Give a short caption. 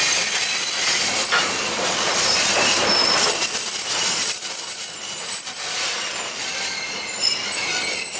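Covered hopper cars of a sand train rolling past over the rails, the steel wheels squealing in high, shifting tones that come and go over the steady noise of the wheels on the track.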